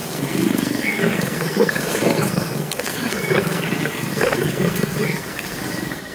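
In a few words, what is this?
lion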